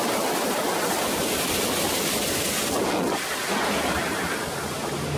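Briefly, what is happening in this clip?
A small boat running fast across open water: wind buffeting the microphone and water rushing past the hull.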